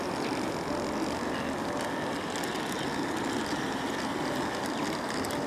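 Small model garden-railway locomotive running along the track, a steady low mechanical hum of its drive with wheel noise on the rails.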